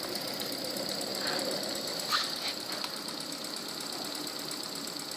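PM Research double-acting oscillating engine kit running on compressed air: a rapid, even mechanical clatter with a steady hiss of air at the ports. There is one light knock about two seconds in.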